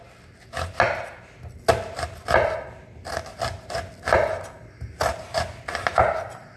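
Chef's knife slicing down through half a red onion, each cut ending in a knock on a wooden cutting board, about one slice a second.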